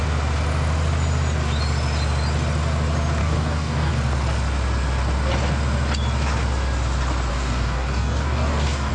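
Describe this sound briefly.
Caterpillar D7G crawler bulldozer's diesel engine running hard while the blade pushes rock and earth.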